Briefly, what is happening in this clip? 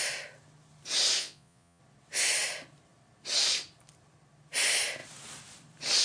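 A woman's quick, forceful breaths in a diaphragmatic (lower-rib) breathing exercise: sharp inhales through the nose into the belly and sharp exhales through the mouth.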